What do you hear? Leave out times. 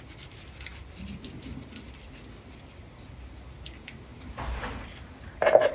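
Hand-held pepper mill grinding black pepper over a bowl of broth: a rapid run of small dry clicks.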